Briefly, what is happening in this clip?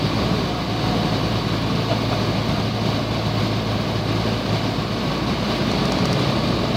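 Piper PA-28 Cherokee's piston engine and propeller running steadily in flight, heard from inside the cabin.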